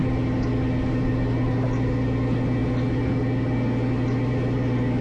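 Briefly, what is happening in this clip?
Crab fishing boat's engine running steadily underway, a constant low drone that holds even throughout, with a few faint clicks on top.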